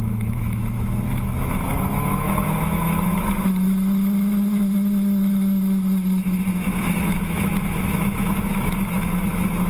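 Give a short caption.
Motorcycle engine running at road speed, heard from the rider's position.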